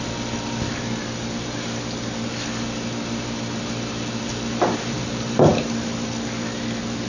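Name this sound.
container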